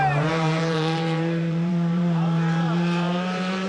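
Rally car engine held at high revs, a steady note that rises slowly in pitch.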